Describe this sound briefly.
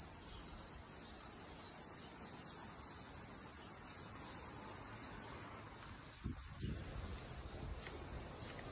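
A steady chorus of summer cicadas: a continuous high-pitched hiss, with irregular low rumbles and thumps from wind and handling underneath.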